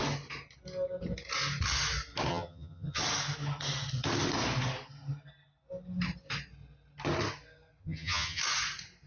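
Hard plastic toy guns clattering and clicking as they are handled and shifted on a tabletop: a string of short knocks and clicks with a few longer rattles.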